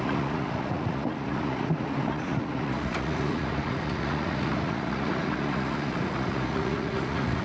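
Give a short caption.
Heavy diesel truck engines running, a steady low drone whose pitch steps up and down a few times.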